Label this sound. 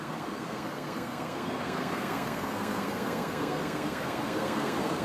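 siren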